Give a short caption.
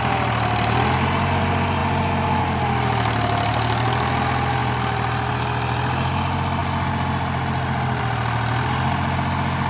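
Diesel farm tractor engine running steadily under load while it pulls a cultivator through the soil. The engine note wavers as the load changes, and it grows louder as the tractor comes closer.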